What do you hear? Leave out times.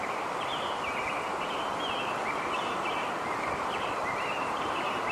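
Outdoor nature ambience: a steady rushing hiss with a small bird singing quick, repeated chirps that slide up and down in pitch.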